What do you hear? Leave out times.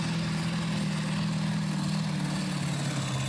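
Pulling trucks' diesel engines running hard under full load as they drag a weight-transfer sled. The first truck's engine fades, with a whistle falling in pitch.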